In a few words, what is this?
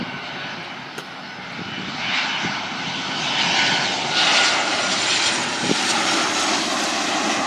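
jet airliner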